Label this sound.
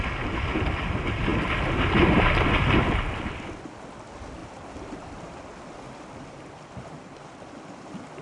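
bear splashing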